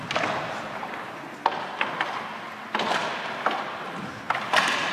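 Irregular sharp clacks of hockey sticks striking the ball and each other during unicycle hockey play, about eight knocks with the loudest near the end, each ringing briefly in the echoing sports hall.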